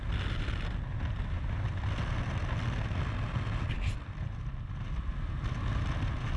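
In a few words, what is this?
wind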